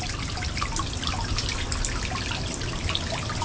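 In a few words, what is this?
aquarium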